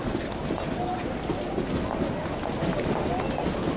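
Indistinct background chatter with scattered clicks and knocks.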